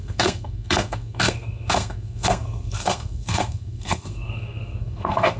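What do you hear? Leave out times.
Kitchen knife chopping a garlic clove on a thin plastic chopping mat.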